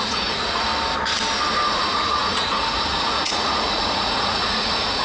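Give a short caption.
Low-amperage TIG welding arc on thin 0.5 mm wrought iron, a steady hiss.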